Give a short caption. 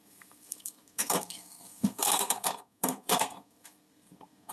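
LEGO Technic 42055 bucket wheel excavator running on its Power Functions XL motor.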